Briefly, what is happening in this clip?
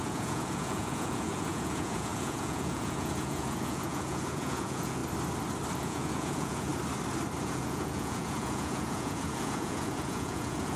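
Belt-driven stationary threshing machine running steadily as straw is fed into it. The machine makes a constant, loud mechanical noise that never lets up.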